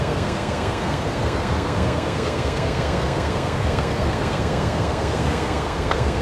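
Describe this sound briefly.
Rushing water of a swollen, muddy river running fast over rapids: a steady, loud, even rush.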